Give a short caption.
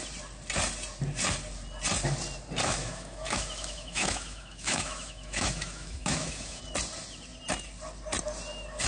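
A wooden-handled hand hoe chopping into garden soil.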